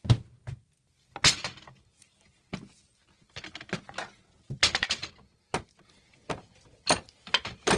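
Hammer heads and wooden handles knocking and clinking against each other and a metal rack as a hammer is put among them: a run of irregular knocks and clatters, some with a short metallic ring.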